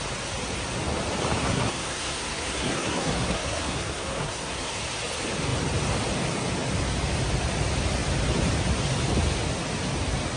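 Typhoon-force wind blowing in strong gusts, with heavy low buffeting of the wind on the microphone over a constant hiss.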